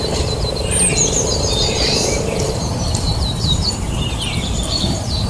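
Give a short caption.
Several small songbirds singing, with short repeated chirps and trills overlapping throughout, over a low steady outdoor rumble.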